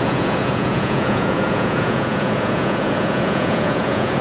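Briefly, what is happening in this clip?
Steady drone of idling diesel truck engines, with a constant hiss over it.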